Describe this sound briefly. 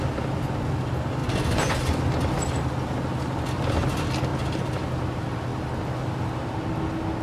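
Steady in-cabin road noise from a car driving at road speed: engine and tyre drone with a constant low hum, and a few brief louder swells.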